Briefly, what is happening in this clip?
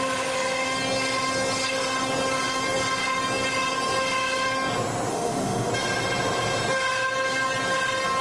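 Patriot 4x8 CNC router's 5 hp HSD spindle running at high speed as it cuts a groove in a sheet on the vacuum table.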